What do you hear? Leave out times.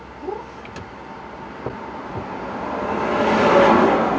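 Highway traffic going past.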